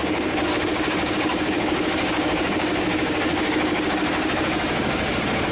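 Large band sawmill running, its blade sawing lengthwise through a teak log: a loud, steady machine drone with a fast rattle.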